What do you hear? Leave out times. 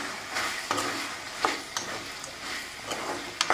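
Chicken pieces frying in oil in a metal kadai, sizzling steadily, while a metal ladle stirs in spice powders with irregular scraping knocks against the pan.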